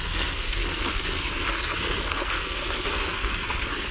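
Garden-hose spray nozzle running into a bucket of live crawdads: a steady hiss of spray and splashing water, with a few faint clicks of the metal skimmer ladles stirring them.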